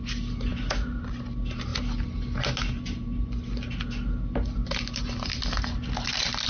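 Trading cards tapping and sliding as they are handled and set down. From about four and a half seconds in, the foil wrapper of a Pokémon booster pack crinkles densely as it is picked up and opened.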